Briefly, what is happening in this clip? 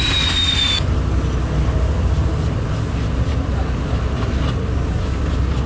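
A motor running with a steady high-pitched whine over a low rumble.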